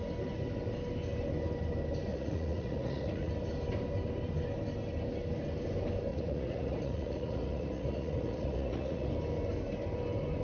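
Combine harvester running steadily while cutting oilseed rape, heard from inside the cab: an even drone with a whine held at one pitch.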